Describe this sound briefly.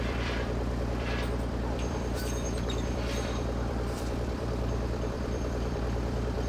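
Heavy diesel engine of the lifting equipment running steadily in a deep, even drone.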